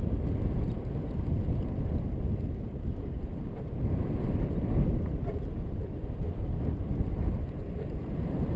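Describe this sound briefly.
Wind rumbling on a GoPro's microphone, mixed with bicycle tyres rolling on asphalt, as a cruiser bicycle is ridden along a street. The rumble rises and falls.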